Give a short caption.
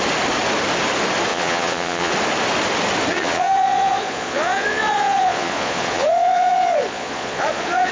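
River water rushing steadily over a small rocky cascade close to the microphone.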